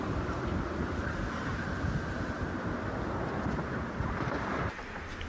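Gale-force wind rushing over the boat and buffeting the microphone, a dense fluctuating roar. About four and a half seconds in it drops abruptly to a quieter sound with a few light ticks.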